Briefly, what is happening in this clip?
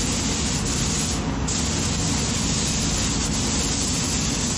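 Gravity-feed automotive paint spray gun hissing as the painter sprays a bumper cover, over the steady air noise of the paint booth.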